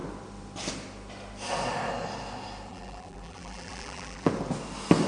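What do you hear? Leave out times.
A man's breathy snort through the nose.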